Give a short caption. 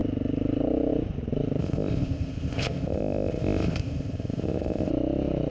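Off-road motorcycle engine running under load, its revs rising and falling again and again, with clattering from the bike.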